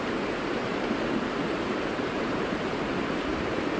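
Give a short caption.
Shallow mountain river running over a gravel bed: a steady, unbroken rushing of water.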